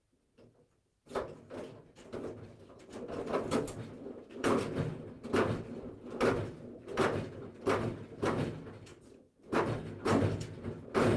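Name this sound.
toolbox drawer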